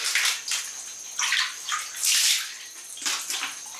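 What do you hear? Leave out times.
Bath water sloshing and splashing in a wood-fired bathtub as the bather moves in it. There are several short splashes.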